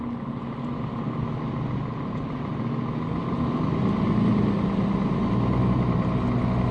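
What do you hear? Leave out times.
A Scania fire engine's diesel engine runs as the truck pulls out, swelling a few times as it revs.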